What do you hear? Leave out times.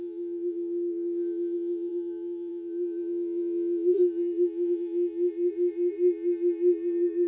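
Frosted quartz crystal singing bowls sung by mallets circled around their rims.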